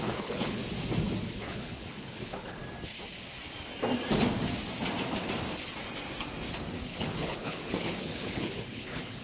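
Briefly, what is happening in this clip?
EPS 3D wire-mesh panel production machinery running, with steady hiss and irregular metallic clanks and rattles.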